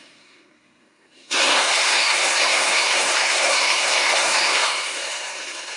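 Toyota 4A-FE 16-valve four-cylinder engine cranked on its starter motor with the spark plugs out, a steady fast whirr for about three seconds. It starts about a second in and fades away near the end. This is the cranking for a wet compression test, with oil added to the cylinder, on a hot engine.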